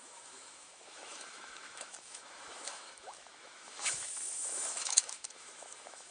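Stream water sloshing and swishing close by as an angler moves in the current, louder between about three and a half and four and a half seconds in, ending in one sharp click.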